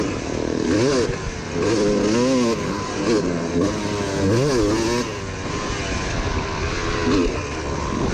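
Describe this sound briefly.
Yamaha motocross bike's engine, heard from the rider's own bike, revving up and down repeatedly as the throttle opens and closes and the gears change, with heavy wind rumble on the camera microphone.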